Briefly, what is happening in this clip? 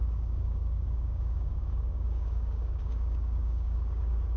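Piper Cherokee Six's six-cylinder Lycoming engine running steadily at low power while the plane taxis, heard inside the cabin as a constant deep drone.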